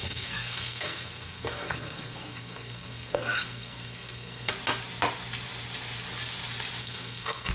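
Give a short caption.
Meat sizzling in a cast iron skillet as it is stirred and scraped with a metal spoon.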